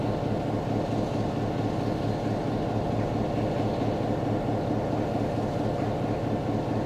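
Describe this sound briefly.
DSB class MY 1122 diesel-electric locomotive, a NOHAB-built unit with a two-stroke EMD 567 V16 engine, running steadily at idle while standing with its train.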